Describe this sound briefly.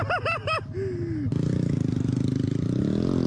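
Honda Grom mini motorcycle's single-cylinder engine revving.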